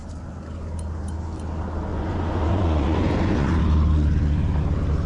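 Drone of a passing motor vehicle over a steady low engine hum, building to its loudest about four seconds in and then easing off. A few light clicks in the first two seconds.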